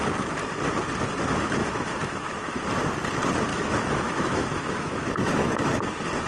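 Yamaha YZF600R Thundercat sport bike cruising at highway speed, heard as a steady rush of wind and road noise. About five seconds in come three short, sharp ticks, louder than the wind.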